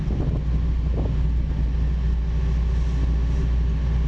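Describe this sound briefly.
Twin Cummins QSC 600 hp six-cylinder marine diesels running steadily, a deep, even drone heard from inside the boat's wheelhouse.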